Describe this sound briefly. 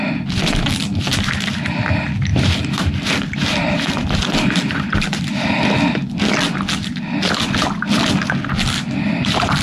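A rubber balloon being rubbed and squeezed by hand, with irregular scratchy rubbing, crinkling and short squeaks of the rubber.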